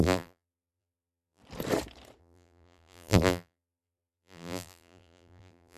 Sound effects > Objects / House appliances
FOLYProp Money Bag, Drop, Pick Up, Shaking Nicholas Judy TDC
A money bag dropping, picking up and shaking.